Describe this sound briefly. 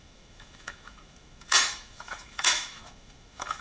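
Small toy vehicles with opening doors are handled and knocked together in a cardboard box. Scattered sharp clicks and clacks come at irregular intervals, with quieter rubbing and rustling between them.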